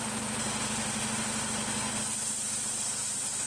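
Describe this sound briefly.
Portable bandsaw sawmill running steadily, its gas engine droning while the band blade cuts into a log, with a steady high whine over the engine.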